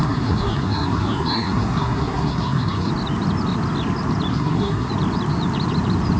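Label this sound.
songbird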